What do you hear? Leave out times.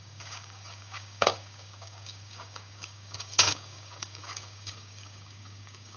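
Two guinea pigs eating dry food mix from a bowl: faint, irregular crunches and clicks.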